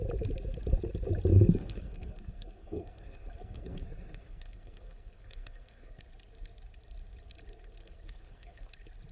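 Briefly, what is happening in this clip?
Underwater sound on a submerged camera: a low rumble of moving water that swells now and then, with scattered faint clicks.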